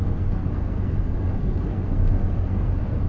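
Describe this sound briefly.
Steady low rumble of a moving vehicle: engine and road noise.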